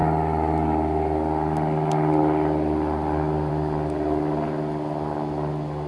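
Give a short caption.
Cessna 172 Skyhawk single-engine propeller plane flying overhead with a steady drone.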